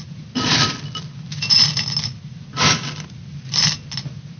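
Handfuls of dry cereal pieces dropped by hand into a bowl, rattling and clinking against it: four short bursts about one a second.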